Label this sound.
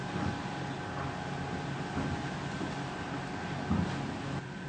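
cart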